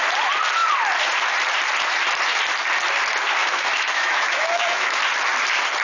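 Audience applauding steadily after a live harp performance, with a rising-and-falling whistle about half a second in and a shorter one near the end.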